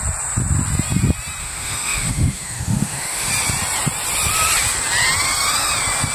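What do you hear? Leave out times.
Micro 130 mm racing quadcopter with 1306 brushless motors in flight, its high motor whine rising and falling in pitch as the throttle changes. Irregular low rumble of wind on the microphone underneath.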